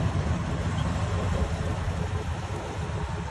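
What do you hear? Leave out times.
World Sumo crawler combine harvester running steadily under load as it cuts and threshes standing ripe rice, a continuous low engine drone over a spread of mechanical noise.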